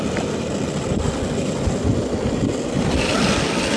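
Longboard wheels rumbling down an asphalt road, with wind on the microphone and a couple of knocks. About three seconds in, a scraping hiss begins as the rider puts a gloved hand to the road and slides the board.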